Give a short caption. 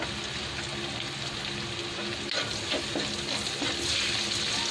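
Chopped garlic and chilies sizzling and frying in melted margarine in a metal wok, with a metal spatula stirring and scraping, giving irregular clicks against the pan throughout.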